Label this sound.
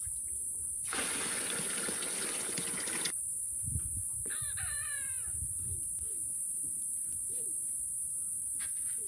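rooster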